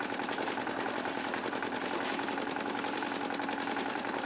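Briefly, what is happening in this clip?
Engine of a concrete mixer running steadily with a rapid, even beat that does not change in speed or loudness.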